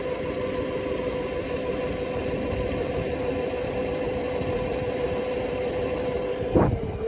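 A small dirt bike's motor running at a steady speed during a ride, a constant hum over wind and road noise. Near the end there is a sudden knock and the pitch dips briefly as the bike slows.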